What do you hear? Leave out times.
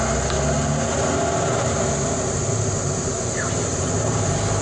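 Diesel engine of an Ashok Leyland 1212 truck running at low speed as the truck approaches, a low drone that grows steadily louder.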